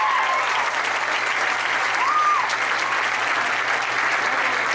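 An audience applauding steadily, a dense even clapping answering a call for a loud round of applause.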